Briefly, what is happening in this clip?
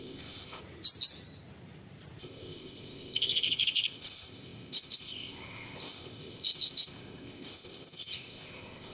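Male Van Hasselt's sunbird (kolibri ninja) singing in loud repeated phrases.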